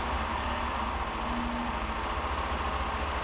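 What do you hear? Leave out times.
The 1962 Ferrari 250 GT/E's freshly rebuilt three-litre V12 running as the car drives at low speed, heard from just above the open engine bay.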